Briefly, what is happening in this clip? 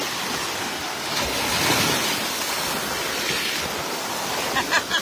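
Small waves lapping and washing up onto a sandy beach in a steady wash, with wind buffeting the microphone.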